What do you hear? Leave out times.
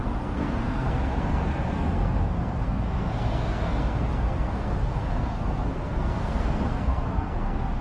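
City street traffic: a steady rumble of passing cars and buses, swelling louder a few times as vehicles go by.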